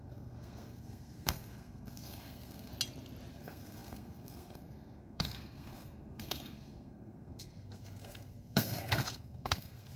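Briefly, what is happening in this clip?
A BMX bike being ridden and landed on concrete: scattered sharp clacks and knocks of the tyres and frame hitting the ground and the parts rattling.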